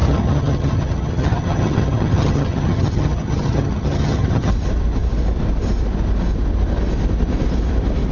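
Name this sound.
freight train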